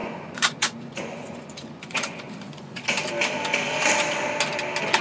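Sharp plastic clicks and clatter of toy Nerf blasters being picked up and handled, coming irregularly throughout.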